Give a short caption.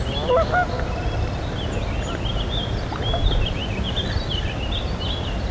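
Birds calling and chirping throughout.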